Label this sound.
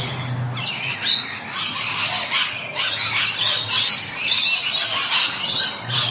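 parrot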